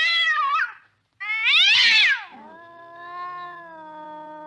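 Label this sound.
cat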